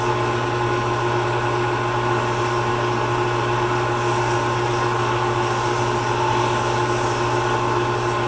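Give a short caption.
Lathe motor running with a steady hum while micro-mesh pads polish a spinning acrylic pen blank, with a faint rubbing hiss that comes and goes.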